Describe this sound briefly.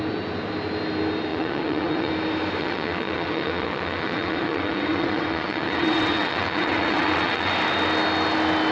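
Airbus A300-600ST Beluga's turbofan engines running at low taxi power: a steady jet whine over a lower hum.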